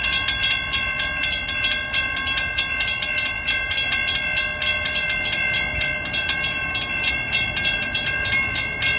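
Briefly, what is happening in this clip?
Railroad crossing bell ringing continuously with rapid, even strokes while the crossing signals are activated.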